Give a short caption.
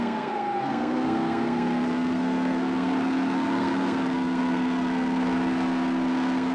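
Type 90 tank's ten-cylinder two-stroke diesel engine running under way, heard from on the hull, its whine rising and falling as the tank speeds up and slows.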